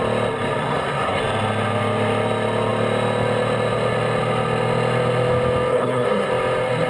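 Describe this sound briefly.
Triumph Tiger 800's three-cylinder engine running under way on a climbing road.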